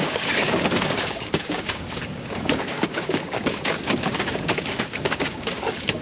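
Freshly landed mahi-mahi thrashing on the boat's deck: a rapid, irregular run of slaps and knocks over wind and water noise.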